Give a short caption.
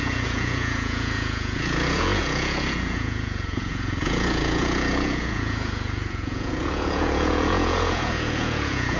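Dirt-bike engine, a Kawasaki KLX300R's single-cylinder four-stroke, running continuously while riding a trail.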